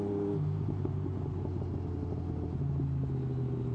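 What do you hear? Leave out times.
Yamaha MT-09 SP's inline three-cylinder engine through an Akrapovic Carbon Racing-Line exhaust with the dB killer out, heard from the rider.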